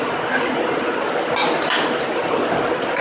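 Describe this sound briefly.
A steel ladle and a wooden spoon knocking and scraping against a metal cooking pot as yogurt is ladled into a thick curry and stirred: a handful of short sharp clicks.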